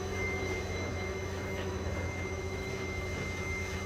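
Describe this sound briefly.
Label printing machine running steadily, its rollers turning: a continuous mechanical hum with a steady high-pitched whine over it.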